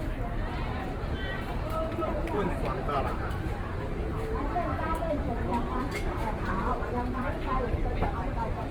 中山區集英里, Taipei City - Traditional Market
walking in the Traditional Market
Sony PCM D50+ Soundman OKM II
Zhongshan District, Taipei City, Taiwan, 27 April 2014